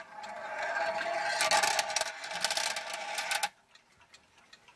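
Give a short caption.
Metal balls of a Mattel rolling ball clock tipping off the full minute track and clattering and rattling down its plastic tracks as the clock reaches the half hour.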